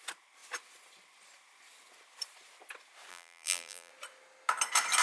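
Metal clicks and clinks as a combination drawbar wrench and spring-loaded hammer tool is handled and set into its metal holder, with a louder rattling clatter about four and a half seconds in as it drops into place. A faint steady tone starts about three and a half seconds in.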